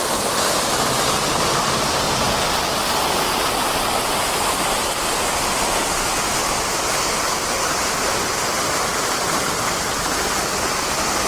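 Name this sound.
tram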